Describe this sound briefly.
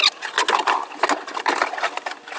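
Hand staple gun firing staples to fasten hardware cloth to a wooden frame.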